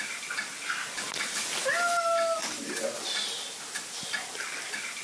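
A Siamese cat gives one short meow about two seconds in: it rises briefly, then holds a level pitch for under a second. A sharp click comes just before it.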